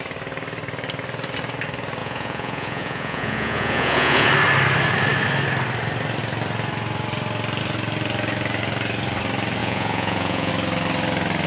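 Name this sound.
frying oil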